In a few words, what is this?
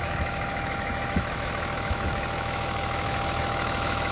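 excavator engine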